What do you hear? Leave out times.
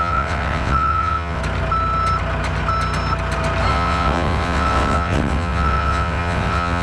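Heavy construction machine reversing.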